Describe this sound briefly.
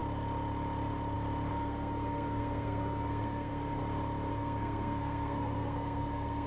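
Outboard motor running steadily, pushing an inflatable boat along.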